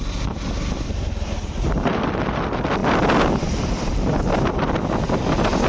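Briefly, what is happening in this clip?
Steady wind rumble on the microphone with a motorcycle engine running underneath, heard from a motorcycle riding along a road.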